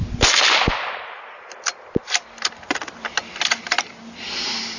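A single rifle shot fired from a tripod rest about half a second in, its echo trailing off over the next second. It is followed by a quick run of about ten sharp clicks over two seconds, with a short soft hiss near the end.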